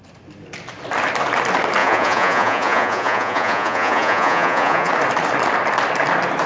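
Audience applause that breaks out about half a second in and carries on as steady clapping.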